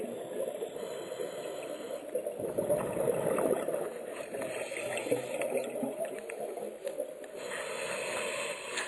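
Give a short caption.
Scuba regulator breathing underwater.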